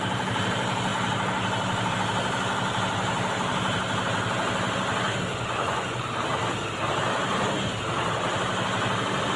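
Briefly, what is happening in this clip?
Vehicle engine idling steadily, heard close up from underneath the vehicle.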